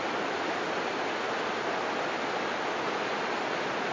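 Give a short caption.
Waterfall pouring down a rock cliff: a steady, even rush of falling water.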